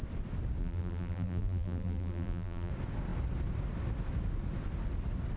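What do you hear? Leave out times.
Wind buffeting the microphone over a steady low rumble from the engines of a large tanker and its tugs.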